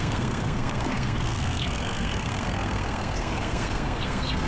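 BMX bike rolling over concrete with a steady low rumble, with a few light knocks from the bike during a front-wheel trick.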